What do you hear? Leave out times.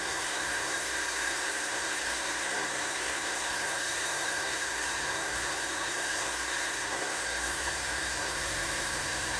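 Electric washer pump running with a steady, multi-toned whine while its spray wand hisses water onto an air-conditioner outdoor unit's condenser coil.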